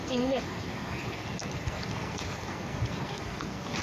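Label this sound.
water splashing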